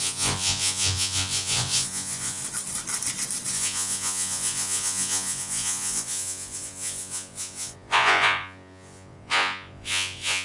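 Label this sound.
wire brush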